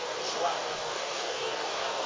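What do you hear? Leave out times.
Steady outdoor background noise with indistinct voices of people talking at a distance.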